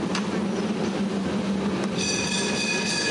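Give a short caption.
San Francisco cable car running along its track with a steady low rumble, broken by high-pitched metal-on-metal squeals.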